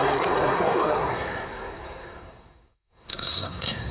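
Skateboard wheels rolling on asphalt, a steady noise that fades out over about three seconds. After a brief silence come a few faint clinks.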